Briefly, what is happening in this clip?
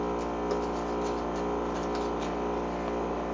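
A steady mechanical hum made of many even tones, with a few faint short clicks and scrapes as a fillet knife works into a striped bass's head behind the eye to cut out the cheek.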